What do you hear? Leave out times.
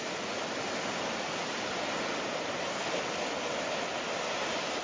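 Sea surf breaking and washing over a pebble shore.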